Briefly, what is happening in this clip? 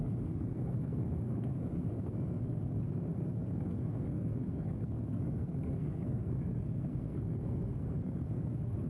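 Steady cabin roar of an Airbus A340-300 on approach, heard from a seat over the wing: its four CFM56 turbofans and the airflow past the fuselage, a deep even rumble with no change in level. A faint thin high whine runs along with it.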